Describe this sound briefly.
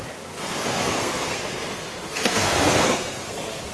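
Seawater rushing and sloshing around a kayak, with wind on the microphone.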